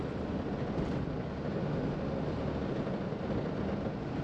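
Mercedes-Benz Atego bitruck's diesel engine and road noise, steady while the truck drives along.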